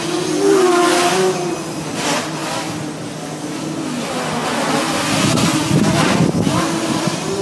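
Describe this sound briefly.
Armattan 290 quadcopter's motors and propellers whining.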